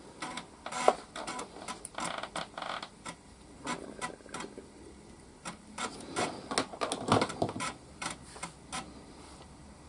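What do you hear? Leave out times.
Amiga A500 floppy drive reading the Workbench boot disk.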